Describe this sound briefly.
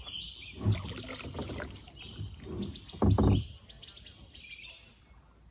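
Songbirds chirping and singing in the trees along a river, with a few low bumps and rumbles.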